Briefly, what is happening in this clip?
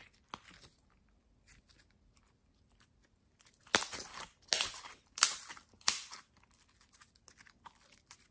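Yellow slime squeezed and stretched by hand, with bursts of crackling, popping clicks.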